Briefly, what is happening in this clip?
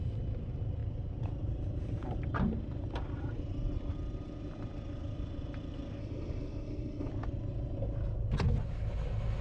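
The Škoda Kodiaq's 2.0 TDI four-cylinder turbodiesel and its tyres give a steady low rumble as the car drives. Three sharp knocks stand out in the later part.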